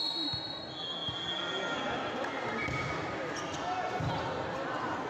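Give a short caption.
Volleyball rally in an echoing sports hall.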